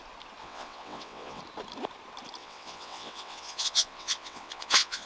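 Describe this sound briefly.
Shallow stream running over stones, a steady trickling rush.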